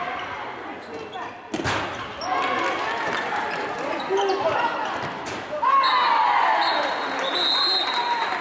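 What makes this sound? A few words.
handball game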